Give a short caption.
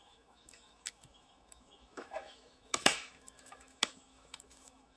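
Hockey trading cards being handled and flipped through: scattered light clicks and rustles.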